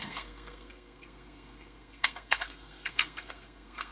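Keys being typed on a Commodore 64 keyboard: a quick run of about eight clicks that starts about halfway in.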